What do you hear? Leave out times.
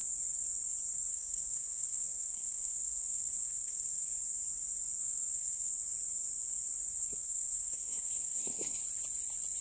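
Insects droning steadily at one high pitch, with a few faint clicks.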